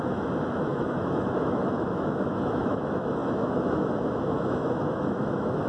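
Steady road and tyre noise of a car cruising at highway speed, heard inside the cabin: an even, low noise with no distinct engine note.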